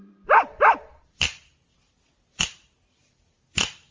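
A dog barks twice in quick succession about half a second in, as the last note of a chime fades. Three sharp clicks follow, about a second apart.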